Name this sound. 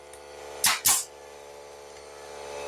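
nail gun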